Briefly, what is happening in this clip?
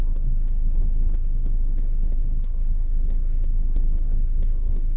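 Car cabin noise: the low, steady rumble of a car on the move.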